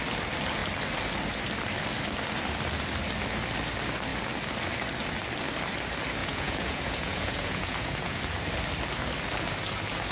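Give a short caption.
Steady rain falling on garden foliage: a constant hiss dotted with the small ticks of individual drops hitting leaves and petals.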